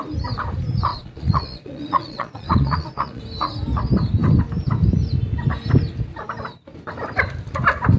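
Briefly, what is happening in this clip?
Aseel chickens clucking and calling in short notes.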